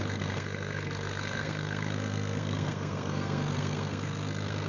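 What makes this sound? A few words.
tractor engine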